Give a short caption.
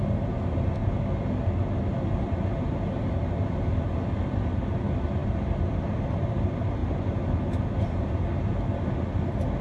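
Inside the cabin of a Boeing 757-200 taxiing: a steady low rumble of the engines at taxi power with a hiss of air, unchanging throughout.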